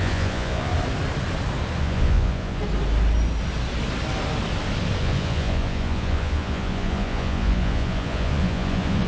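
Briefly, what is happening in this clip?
Rainy city street ambience: a steady hiss of rain and wet pavement under a low rumble of traffic, with faint voices of passers-by.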